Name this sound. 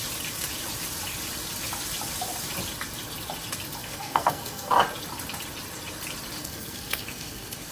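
frying food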